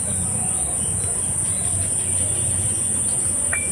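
Insects, likely crickets, trilling in one steady high-pitched drone, over a faint low background hum.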